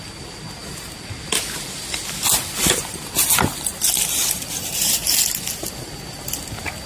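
Dry leaves and undergrowth rustling and crackling as a person moves through dense vegetation: a series of sharp snaps and brushing sounds starting about one and a half seconds in and dying away near the end, over a faint steady high-pitched tone.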